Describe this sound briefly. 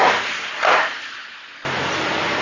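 Sharp knocks and clicks from a Honda Brio's plastic front-end trim (wheel-arch liner and front grille) being handled by hand, about seven separate strikes.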